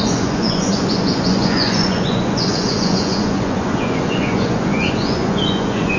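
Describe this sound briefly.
Songbirds singing in a garden: many repeated short trilled phrases and chirps, overlapping throughout. Under them runs a steady low background hum.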